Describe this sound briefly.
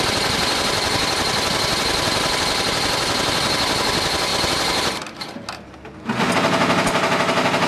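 A TOPEAGLE TSH-2619 double-needle Goodyear welt inseam chain-stitch machine runs at speed, stitching the welt onto a shoe with a fast, steady mechanical clatter.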